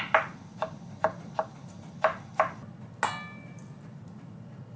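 Kitchen knife chopping black olives on a plastic cutting board: about seven quick, uneven chops over the first three seconds. Just past three seconds comes a single clink that rings briefly.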